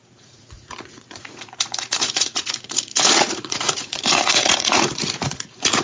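Plastic wrapper of a 2022 Bowman baseball card pack being torn open and crinkled by gloved hands. It starts soft about half a second in and is loudest in the middle.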